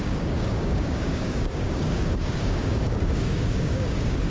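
Whitewater rapids rushing loudly and steadily around a kayak running through them, heard close up from the boat.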